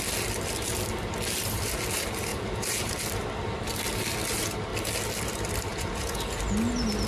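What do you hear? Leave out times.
Clear plastic packaging crinkling and rustling in irregular bursts as a circular saw blade is handled and unwrapped from its bag.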